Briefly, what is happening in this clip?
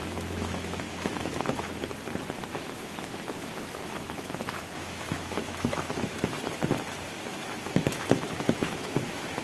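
Steady rain falling on a wet road and vegetation, with close drops ticking all through.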